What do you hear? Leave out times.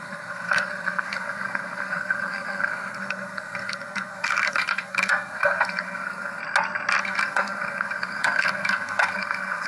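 Bicycle ridden over a paved path, picked up by a camera on its handlebar: a steady running hum broken by irregular knocks and rattles as the bike goes over bumps and joints in the paving.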